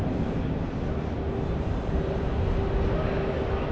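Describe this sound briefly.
City street traffic noise: a steady low rumble of vehicles.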